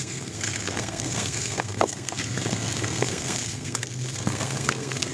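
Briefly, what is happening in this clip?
Dry sand-cement lumps crumbling in the hands, grit and powder pattering down into a bowl, with many small sharp crackles as pieces break off. A steady low hum runs underneath.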